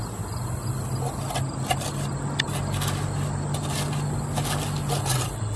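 An engine running steadily, its low hum stepping up in pitch about a second in and dropping back near the end, with a few light knocks.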